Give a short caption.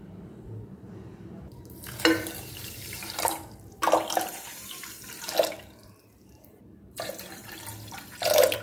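Water poured into a pot of sugar to make the sugar syrup.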